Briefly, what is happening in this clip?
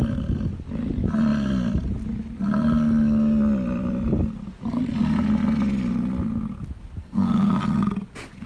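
Bull American bison bellowing in the rut.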